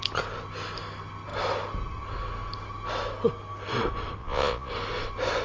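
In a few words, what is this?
breathing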